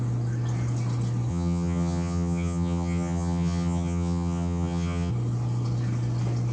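Aquarium equipment running: a steady low hum with faint trickling and dripping water.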